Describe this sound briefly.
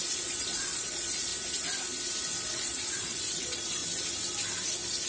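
Water jets spraying from a homemade PVC-pipe rotating spray arm, the kind used to model a dishwasher's spray arms, and splashing down onto a wet tiled floor: a steady hiss with a faint even hum beneath it.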